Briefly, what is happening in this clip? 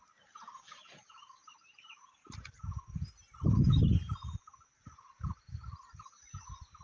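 Hands working thin sticks into the soil: rustling and knocks in two stretches.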